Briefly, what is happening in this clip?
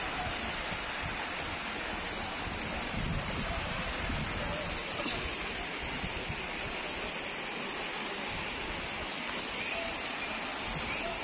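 Stream water rushing steadily over rocks at a small waterfall cascade, with a steady high hiss above it.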